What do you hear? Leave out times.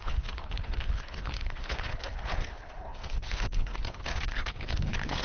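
Brown kraft packing paper and cardboard being pulled apart and crumpled close to the microphone: continuous crackling and rustling with frequent sharp crinkles.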